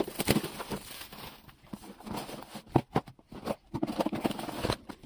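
Cardboard Pokémon TCG Elite Trainer Box being opened and its contents handled: irregular light knocks, taps and rustles.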